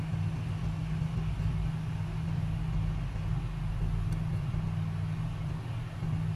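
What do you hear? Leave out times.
Steady low hum with an even hiss over it, unchanged throughout.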